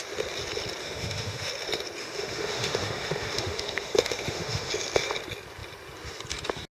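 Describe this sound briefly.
Gill net being drawn over the snow and down into an ice-fishing hole as it is pulled in from the far hole: a steady scraping hiss with many small ticks from the mesh, floats and lead line.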